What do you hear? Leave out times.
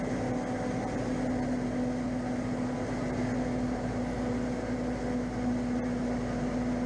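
Heavy farm machinery running steadily during maize silage harvesting: a John Deere 7810 tractor's six-cylinder PowerTech diesel pulling a loaded silage trailer, with a forage harvester working alongside.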